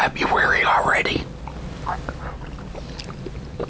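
A man's voice, soft and close, for about the first second and a half, then a quieter stretch of scattered faint clicks from eating.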